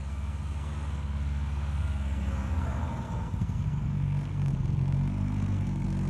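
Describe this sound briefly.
1972 Ski-Doo Elan 250 snowmobile's two-stroke engine running.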